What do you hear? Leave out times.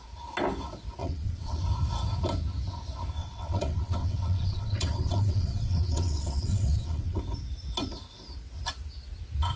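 Ratchet wrench clicking as a socket is worked on a painted-over tractor wheel stud to clean its threads.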